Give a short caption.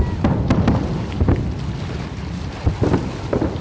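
Aerial fireworks shells bursting in an irregular run of booms and cracks, several close together, over a steady low rumble.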